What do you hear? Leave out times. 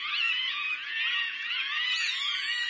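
Hawk calls, many short rising-and-falling screams overlapping in a dense, unbroken chorus, played as a bird-scaring recording.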